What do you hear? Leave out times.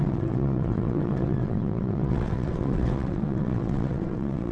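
Sound from a Mitsubishi Fuso PA-MK25FJ (Aero Midi) mid-size route bus on the move: a steady diesel engine drone with road noise.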